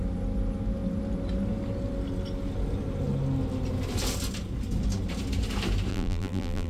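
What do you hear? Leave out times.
Sany SY385 excavator's diesel engine and hydraulics working under load, heard inside the cab, while it digs and loads a dump truck; a hydraulic whine rises and falls in pitch a few times as the boom and swing move.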